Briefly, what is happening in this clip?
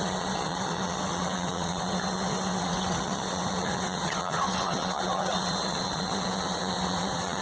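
Steady low electrical hum over a faint hiss.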